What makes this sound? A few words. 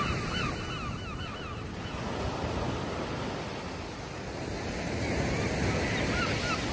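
waves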